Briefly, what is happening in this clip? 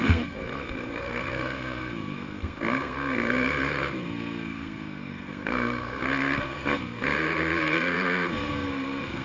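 Yamaha YZ250F four-stroke single-cylinder motocross engine, ridden hard: revving up and dropping off again and again through the corners and straights. Wind rushes over the helmet camera, and a few sharp knocks sound over the bumps.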